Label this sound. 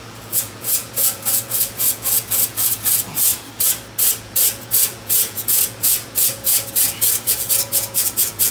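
brush on coil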